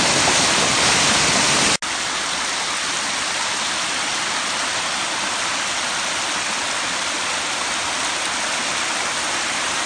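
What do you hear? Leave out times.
A creek in full flood rushing loudly in a churning torrent.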